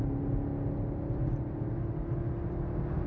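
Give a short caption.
Steady low rumble of a car on the move, road and engine noise.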